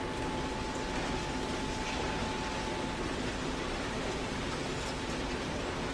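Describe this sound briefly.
Steady low rumble of a moving vehicle.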